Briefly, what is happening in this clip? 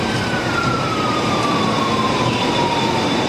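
Police car siren wailing over the engine and road noise of a car moving at speed.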